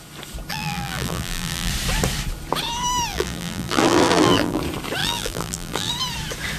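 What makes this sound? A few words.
kitten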